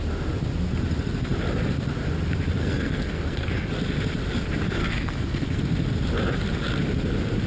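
Footsteps crunching and rustling through dry leaf litter and undergrowth, with scattered crackles of twigs and leaves over a low rumble of movement on the microphone.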